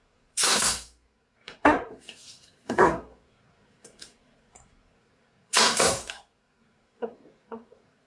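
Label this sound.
nail gun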